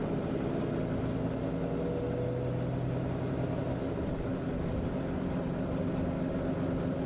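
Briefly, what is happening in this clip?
Volvo B9TL double-decker bus's six-cylinder diesel engine running steadily, heard from inside the passenger saloon, with a slight whine from the engine cooling fan.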